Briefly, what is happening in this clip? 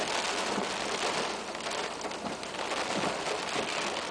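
Heavy rain drumming on a car's windshield and roof, heard from inside the car as a steady dense patter.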